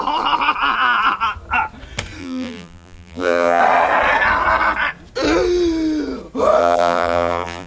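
A woman letting out loud, drawn-out shrieking laughter in several long bursts, one of them sliding down in pitch like a moan near the end.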